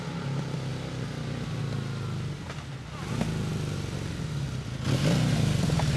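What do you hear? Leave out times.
Motorcycle engine running and revving as the bike rides, its pitch rising and falling with throttle and gear changes.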